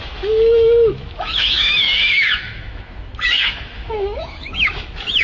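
Pig-tailed macaques screaming: a short low call about half a second in, then a long high-pitched scream, followed by several short shrill screams that sweep down in pitch.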